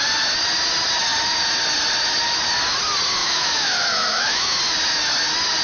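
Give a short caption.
High-pitched whine of a tiny whoop FPV drone's motors and propellers.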